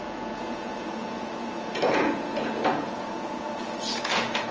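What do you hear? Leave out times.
Electric arc welding.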